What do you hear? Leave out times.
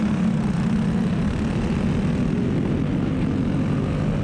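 Single-cylinder four-stroke clone kart engine running hard in a dirt-oval heat race, heard on board, with the other karts' engines around it. The engine note holds steady down the straights and shifts as the kart goes through the turns.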